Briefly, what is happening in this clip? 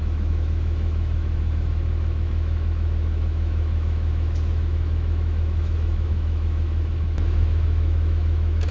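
Heavy diesel truck engine idling with a steady low rumble.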